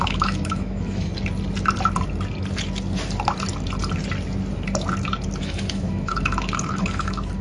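A thin stream of liquid poured into a plastic jug of blended juice, making a run of small irregular splashes and drips on the surface.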